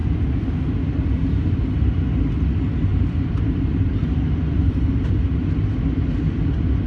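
Steady low cabin drone of an airliner in cruise flight: engine and airflow noise heard from inside the cabin at a window seat, even in level throughout.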